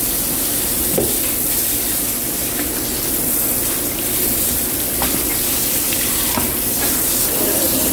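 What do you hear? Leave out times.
Water spraying from a hose onto a fish and a plastic cutting board while it is scaled and cleaned with a knife, a steady hiss.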